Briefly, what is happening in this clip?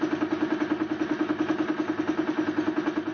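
Metal lathe running with a milling cutter spinning in the chuck, taking a light cut across a block clamped on the cross slide: a steady machine hum with a fast, even pulsing.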